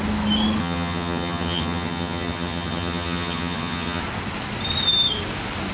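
Street traffic on a wet road: a steady low engine hum from running vehicles under an even wash of traffic and tyre noise, with a few short high squeaks, the loudest about four and a half seconds in.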